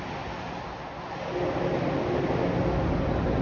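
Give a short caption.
Metro-North Budd M3A electric train approaching on the underground tracks: a steady low rumble and motor hum.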